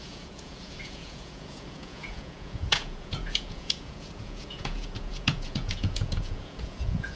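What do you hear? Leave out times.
Hands pressing and smoothing a thin sheet of dough on a wooden board, with scattered sharp taps and clicks against the board and soft rubbing.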